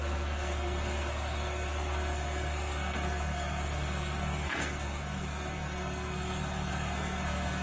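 Tow truck's engine running steadily to drive the hydraulics as the tilted flatbed is lowered, with one sharp metal clank about four and a half seconds in as the bed comes down.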